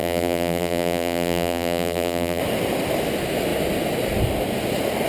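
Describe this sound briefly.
Steady, muffled rush of river water over a shallow riffle.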